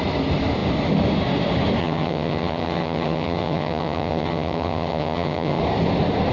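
Eastern Railway EMU local train passing close by: a steady loud rush of wheels rolling on the rails, with a brief pitched tone near the end.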